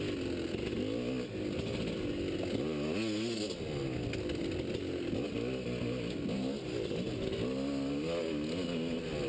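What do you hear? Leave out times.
Dirt bike engine revving up and down over and over.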